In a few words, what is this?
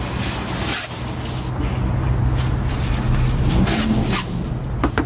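aluminium foil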